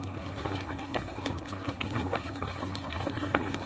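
Pepper steak in brown gravy simmering in a pot: faint bubbling with many small scattered pops, over a low steady hum.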